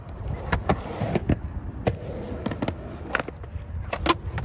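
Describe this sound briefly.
Skateboard wheels rolling on rough concrete, a steady low rumble, broken by many sharp clacks and knocks as the board pops, strikes a concrete ledge and lands again.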